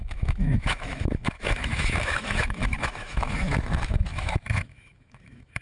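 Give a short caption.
A pig nosing and mouthing a dropped camera: a dense, irregular run of knocks, scrapes and crunches against the camera body.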